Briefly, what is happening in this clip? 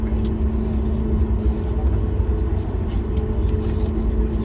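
Cabin noise of a Boeing 737 MAX 8 rolling on the runway after landing: its CFM LEAP-1B engines run with a steady hum over a loud low rumble, with a few faint clicks.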